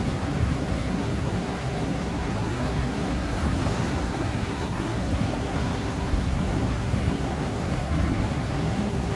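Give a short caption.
River in flood, swollen by seasonal rains, rushing through churning rapids.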